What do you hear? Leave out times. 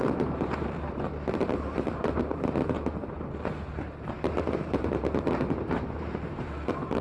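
Aerial fireworks display: volleys of rockets and shells going off in a dense barrage of bangs and crackles.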